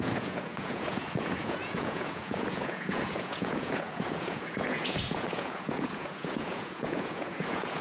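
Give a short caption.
Footsteps of a hiker walking along a dirt forest trail: an uneven, continuous run of steps with small knocks and rustles.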